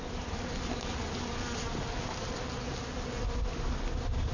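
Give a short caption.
Honeybees of an opened hive buzzing in a steady hum on a frame lifted out for inspection.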